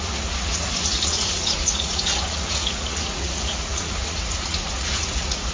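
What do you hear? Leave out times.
Tortilla wedges frying into chips in shallow oil in a pan, the oil sizzling steadily with a light scattered crackle.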